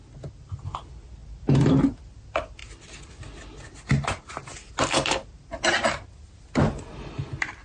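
Short clicks and clatters of a small plastic solder case and hand tools being handled on a jeweller's soldering bench, about seven in all, the loudest about two seconds in.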